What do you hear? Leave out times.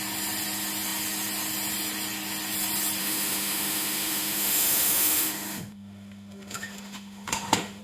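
Hot air rework station blowing onto a micro USB charging port on a circuit board, a steady hiss of air with a low hum, reflowing the solder paste under the port.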